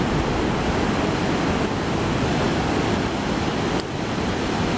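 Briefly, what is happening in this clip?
Water pouring through the open gates of a river dam's spillway, a steady rush of falling, churning water.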